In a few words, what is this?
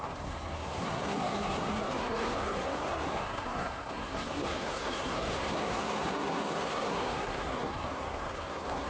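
ocean waves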